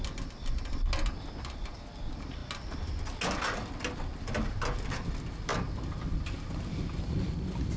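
Wood fire burning in a small homemade stainless-steel camp stove, with scattered sharp crackles over a low steady rumble.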